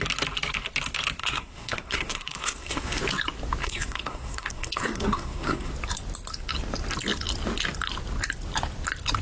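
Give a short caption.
Close-up chewing of Haribo mini gold-bear gummies, with wet chews and bites, mixed with keystrokes on a brown-switch mechanical keyboard. The keystrokes are quiet clacks typed in runs.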